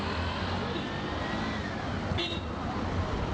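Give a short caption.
Street traffic made mostly of auto-rickshaw engines running close by.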